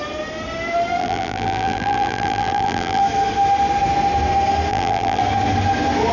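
Hanshin 5500 series electric train pulling away, its VVVF inverter and traction motors whining in a pitch that rises and then levels off. The running noise and low wheel rumble grow louder as it gathers speed.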